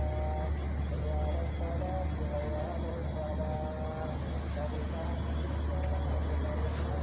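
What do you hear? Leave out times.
Evening chorus of crickets: a steady, high-pitched trill that never lets up, with faint, short, wavering tones lower down.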